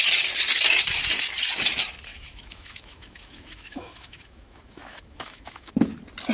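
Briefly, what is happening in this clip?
Hand-work noise on a medium-voltage cable joint.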